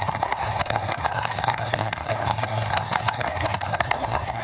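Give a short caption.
Mountain bike rolling along a rough dirt and gravel trail, heard up close from the rider's camera: a steady tyre rumble with constant rattling and small knocks from the bumpy ground.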